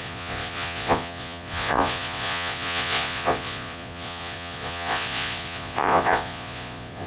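Chef's knife cutting through a block of cheddar cheese and knocking on the cutting board: scattered sharp knocks, with three in quick succession about five and a half seconds in. A steady low hum runs underneath.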